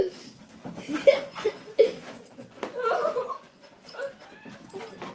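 Small dog making a string of short, pitched calls during excited play, with a busier run of calls about three seconds in.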